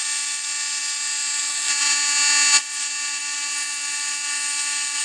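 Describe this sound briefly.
CNC plasma cutting table cutting steel plate.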